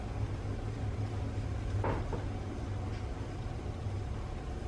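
A steady low hum, with one sharp clink about two seconds in as a metal spoon knocks against the iron pan, and a fainter tap just after.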